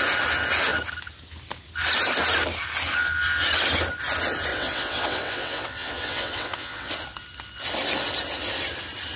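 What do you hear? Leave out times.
Electric 1:16 RC crawler pickup truck climbing a steep dirt bank.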